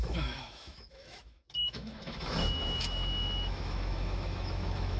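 Big Ford tractor's diesel engine being started: a short high warning tone, the engine catches about two seconds in and settles into a steady idle, with a second high warning tone lasting about a second.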